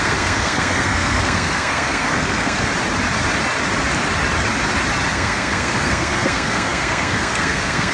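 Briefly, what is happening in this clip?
Loud, steady rush of a muddy flash-flood torrent pouring down a hillside, with no break or change in the water noise.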